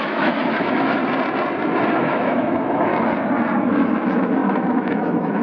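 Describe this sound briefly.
F-16 fighter jet's engine noise as it flies past overhead, loud and steady.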